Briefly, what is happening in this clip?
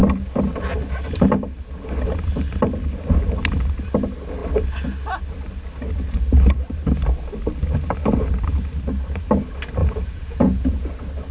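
Small fibreglass boat rocking at sea: a steady low rumble, with irregular slaps and knocks of water against the hull.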